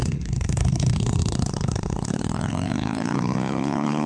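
Motorcycle engine revving: a sharp blip of the throttle at the start, then the engine speed rises steadily over the next few seconds.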